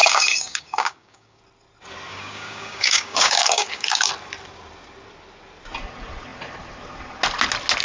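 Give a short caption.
A series of separate crushing sounds under a car tyre.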